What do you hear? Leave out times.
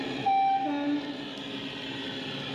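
Class 52 Western diesel-hydraulic locomotive sound from a Howes DCC sound decoder through an EM2 speaker in a Dapol model: the engine running under power, its note rising and falling.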